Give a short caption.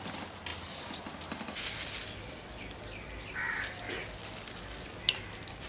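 A cloth kitchen towel rubbed over the skin of a whole fish.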